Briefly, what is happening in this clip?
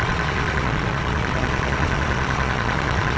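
A tractor's diesel engine running steadily, a low even hum.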